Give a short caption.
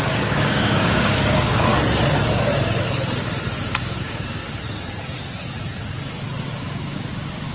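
A motor vehicle passing by.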